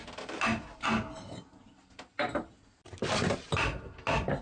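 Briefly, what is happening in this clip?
Irregular knocks, clacks and scrapes of hollow clay bricks being set down and shifted on a wooden floor, mixed with a chisel being struck into a wooden board.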